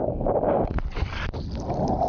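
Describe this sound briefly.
Loud, muffled sloshing and gurgling of lake water right at a camera held at the water's surface, with scattered knocks against the camera.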